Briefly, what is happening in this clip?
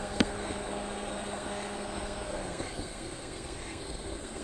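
Insects, crickets among them, chirring in a steady high drone.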